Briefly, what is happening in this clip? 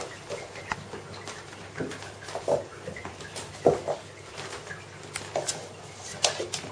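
A Bengal kitten's paws and claws pattering and scratching on a carpeted cat tree with sisal posts, in irregular light taps, with a few louder soft thumps as it lands and scrambles.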